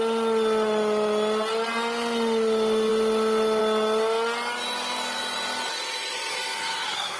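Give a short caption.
Handheld electric power tool cutting wood: a steady motor whine with many overtones, its pitch sagging now and then as the cutter bites.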